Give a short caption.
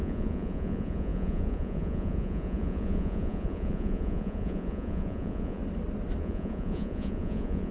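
Coach engine and road noise heard from inside the cab while driving, a steady low drone.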